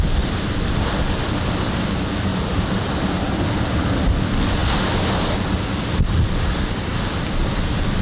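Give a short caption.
Hurricane wind and driving rain: a loud, steady rush of noise, with wind buffeting the microphone.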